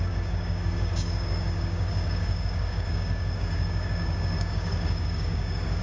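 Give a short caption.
Diesel freight train passing close by: the heavy rumble of the locomotives and wheels rolling on the rails.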